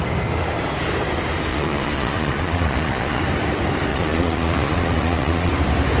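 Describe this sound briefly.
A passing vehicle.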